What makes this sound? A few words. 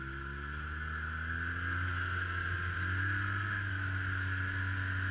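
snowmobile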